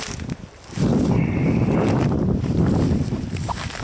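Steady rustling and rumbling noise, starting about a second in, of someone pushing through low wild blueberry bushes and grass close to the microphone.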